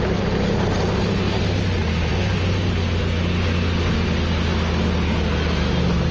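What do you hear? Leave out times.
Side-by-side UTV engine running at a steady pace along a dirt trail, heard from on board: an even, unchanging drone with the rush of the trail underneath.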